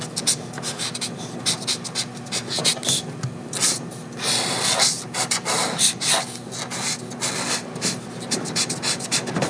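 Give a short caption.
Brush pen and marker strokes scratching and rubbing across drawing paper in quick, irregular flicks, as a figure is inked.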